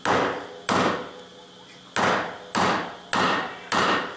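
Six sharp knocks, each ringing briefly, as the piston of a 1970 Firebird front brake caliper is driven down into its bore with the butt of a tool handle. The piston is going in harder than it should past the new seal.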